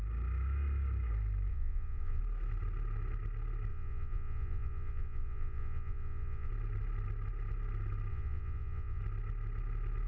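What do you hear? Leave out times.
Motorcycle engines idling steadily at a stop, led by the close, even idle of a Honda Grom's 125 cc single-cylinder engine.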